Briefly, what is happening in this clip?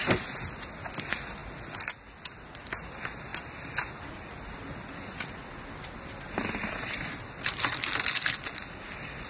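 Plastic packaging crinkling and rustling as the bands and protective film are peeled off a new Casio fx-300ES Plus scientific calculator. The rustling comes in irregular bouts, with scattered sharp clicks and taps of handling.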